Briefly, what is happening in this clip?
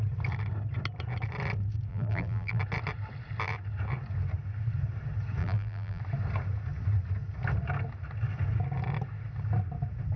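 Heavy wind buffeting on the microphone with rushing water and frequent splashes of spray from a Nacra 17 racing catamaran under sail.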